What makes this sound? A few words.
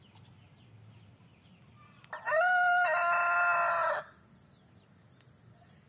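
rooster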